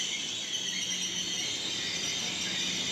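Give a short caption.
ICE 4 high-speed train heard from inside a passenger car as it runs.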